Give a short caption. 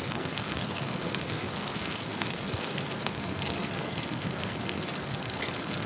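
Meat fat sizzling in a frying pan on a portable gas stove: a steady hiss with many small crackles and pops.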